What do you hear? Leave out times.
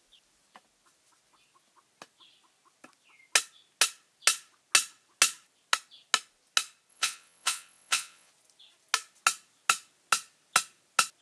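Repeated chopping strikes of a tool on wood.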